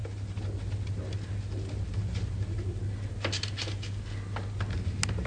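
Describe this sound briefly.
A folded sheet of paper rustling and being tapped as powdered match-head sulfur is poured from it into a pen-cap funnel: scattered light crinkles and clicks.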